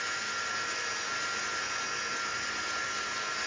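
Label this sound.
power tool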